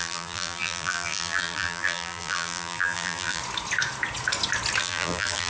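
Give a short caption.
Fish sauce dripping from an upturned bottle into a stainless steel pot of beef curry.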